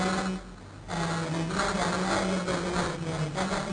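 A man's voice talking into a lectern microphone in long phrases at a fairly level pitch, with a short pause for breath about a second in.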